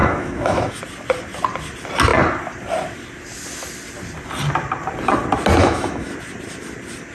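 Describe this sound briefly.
A cloth wipe rubbing and scrubbing over the plastic top cover of an iRobot Braava 380t robot mop. There are a few sharp knocks of handling.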